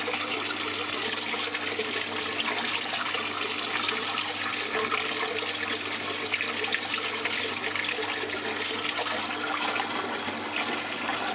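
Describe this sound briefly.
Water running steadily in a thin sheet over a DIY miller table's flat deck and splashing at one side, with a low steady hum underneath.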